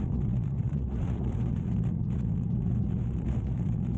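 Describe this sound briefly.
Inside a car cruising at highway speed: a steady engine drone under constant road and wind noise, with rain on the windshield and the wipers running.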